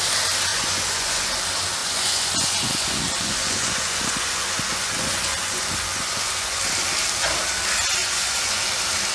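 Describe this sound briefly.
Onion-puree masala with ginger, green chillies and garlic frying in oil in a nonstick kadai, a steady sizzle, stirred and scraped with a silicone spatula. The paste is being cooked in the oil until done.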